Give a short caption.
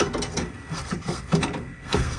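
Scattered metallic clicks and clunks of hand tools and battery hardware, about half a dozen irregular knocks, as a truck battery is being fitted and fastened.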